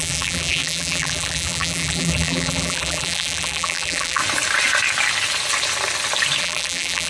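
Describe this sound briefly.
Quail and curry leaves deep-frying in hot oil in an iron kadai: a steady sizzle with scattered small crackles, as a wire spider strainer is moved through the oil to scoop the pieces out.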